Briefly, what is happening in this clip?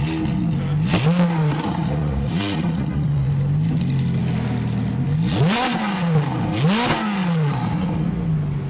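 Supercar engines revving hard in a string of short clips, among them a Lamborghini Aventador's V12 and a Mercedes G-Class AMG: again and again a sharp rev that rises and drops back, with abrupt changes from one car to the next.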